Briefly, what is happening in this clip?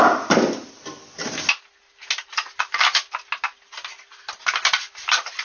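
Knocks and scrapes of wooden boards and bar clamps being handled.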